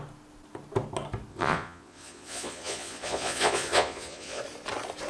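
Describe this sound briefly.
Cylindrical lithium-ion cells set one at a time into a plastic cell holder: separate hard clicks and knocks of cell casings against plastic.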